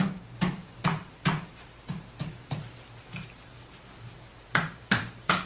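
Sharp knocks on the hollow aluminium casing of a Tesla P85D front drive unit, struck by hand rather than with metal tools, to break the inverter section loose. A run of about five evenly spaced knocks is followed by fainter ones, a pause, then four more quick knocks near the end.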